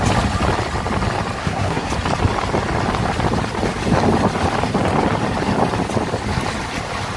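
Motorcycle riding down a bumpy dirt road, heard as a steady rush of wind on the microphone mixed with engine and tyre noise, with scattered small rattles.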